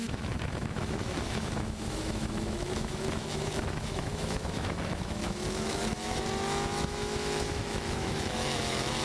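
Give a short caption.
Multicopter drone's electric motors and propellers whining steadily, heard up close from its onboard camera. Several pitches slide slowly up and down together as the motors speed up and slow down.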